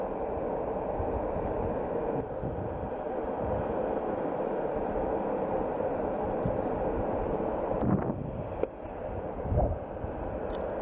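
Longboard wheels rolling fast on asphalt downhill: a steady rumble, with wind on the microphone and a few sharp clicks in the second half.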